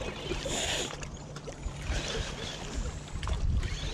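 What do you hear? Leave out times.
A cast with a spinning rod.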